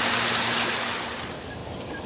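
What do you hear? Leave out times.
G-scale model freight train rolling past close by: a steady noise of wheels running on the track with a low steady hum underneath.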